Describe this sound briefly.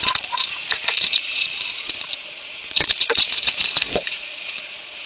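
Irregular clicks, clinks and rattles of hand tools and bumper bolts being handled during bumper removal.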